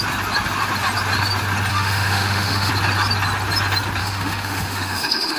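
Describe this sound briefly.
Komatsu crawler bulldozer's diesel engine running steadily as it pushes soil.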